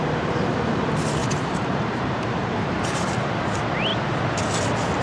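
Steady outdoor background noise, even and unbroken, with a few soft crackles and a short rising chirp about three and a half seconds in.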